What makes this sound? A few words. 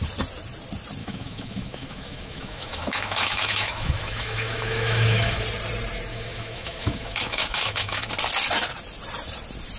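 pencil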